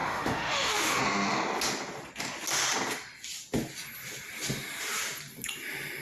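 A door squeaking on its hinges, followed by several sharp clicks and knocks as it is shut, the loudest about three seconds in.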